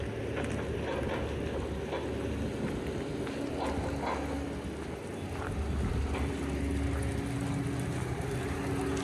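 Footsteps on gravel, a few scattered crunches, over a steady low rumble.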